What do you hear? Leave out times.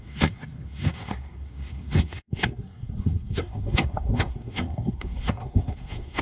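Water splashing and dripping as a fish is washed by hand in a basin.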